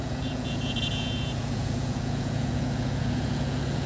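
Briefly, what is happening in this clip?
Cat 313 excavator's diesel engine running steadily under hydraulic load as it digs and swings to load a dump truck, its note shifting a little as the work changes.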